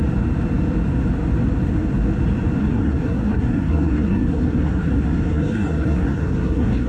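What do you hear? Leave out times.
Steady cabin noise of an airliner in flight: a constant rumble of engines and airflow with a faint steady hum.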